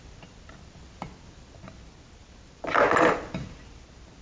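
Small metal parts clattering briefly against the metal chassis of a bench power supply about two and a half seconds in, after a few faint clicks, as hands work at unbolting its power transistor.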